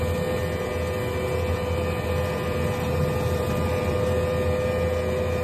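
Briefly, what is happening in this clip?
Case skid steer's engine running steadily under load while the hydraulic motor of a Kubota SC4072 brush cutter spins its blade through grass: a continuous drone with a constant whine over it.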